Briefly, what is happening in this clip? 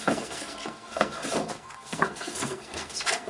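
White molded packaging trays being lifted and slid out of a large computer box: irregular scraping, rubbing and knocking of the packing material against the box.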